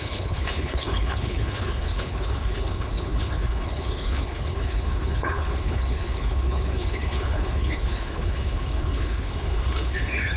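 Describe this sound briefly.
Small birds singing and chirping in woodland.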